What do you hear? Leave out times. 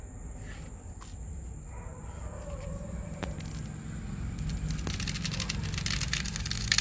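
A screwdriver prying the fabric grille and its plastic clips off a portable Bluetooth speaker: clicks and scraping.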